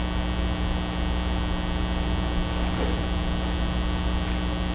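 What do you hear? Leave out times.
Low, steady electrical mains hum with a faint hiss underneath, unchanging throughout.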